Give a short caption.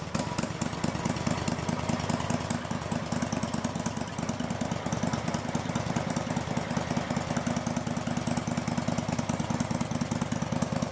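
25 hp V-twin engine with homemade pipe-nipple mufflers running loud and steady.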